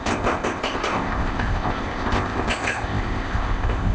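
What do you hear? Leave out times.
Volvo L350F wheel loader's large diesel engine running with a steady low rumble, with several short bursts of rapid clattering from gravel and stones.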